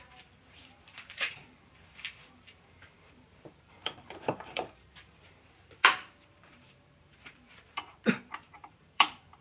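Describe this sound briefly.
Steel tie rod parts and tools clinking and rattling against each other as they are handled in a shop press.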